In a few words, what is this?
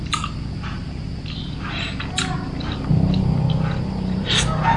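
rooster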